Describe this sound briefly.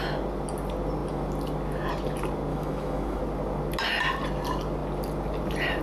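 Soup spoon clinking and scraping against a metal skillet while noodle soup is scooped, with a few short sharp clicks.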